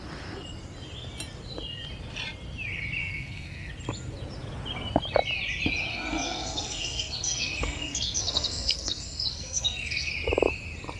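Several small birds chirping and singing, sparse at first and much busier from about two seconds in, with a few faint clicks.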